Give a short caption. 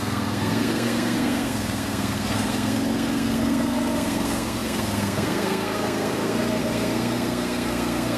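An 800 cc ATV engine running under the rider, its revs rising and falling again and again with the throttle on a slow trail ride.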